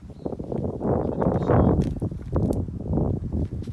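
Close crackling and rustling of soil and dry plant stalks being dug through and handled near the microphone. It swells in the middle and eases off again.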